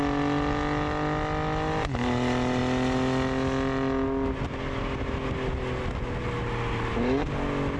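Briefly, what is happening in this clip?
Alfa Romeo Stelvio Quadrifoglio's 2.9-litre twin-turbo V6 exhaust note under hard acceleration: revs climb.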